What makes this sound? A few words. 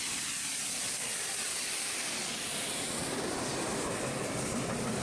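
steam train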